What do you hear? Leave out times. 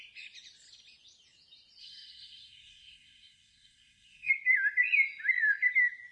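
Birdsong.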